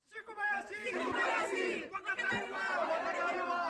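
A group of people shouting a chant together, many voices overlapping. It starts a moment in after a brief silence.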